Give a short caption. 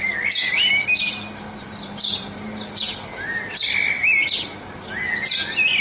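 Small garden songbirds chirping and twittering, many short high calls overlapping one another throughout.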